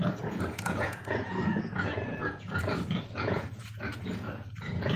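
Newborn piglets grunting and squealing in a rapid run of short calls while one is picked up and held by hand.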